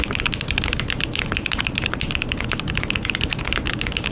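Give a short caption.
Continuous typing on a ZZanest Elements75XT mechanical keyboard with Gateron Oil King linear switches in an aluminium plate: a fast, steady run of keystroke clacks.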